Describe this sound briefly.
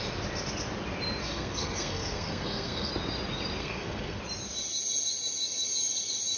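Wild nature ambience in three sections. First a steady high insect drone with many short bird chirps.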